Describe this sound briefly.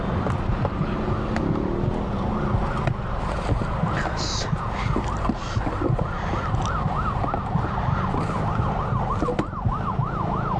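An emergency-vehicle siren in a rapid yelp.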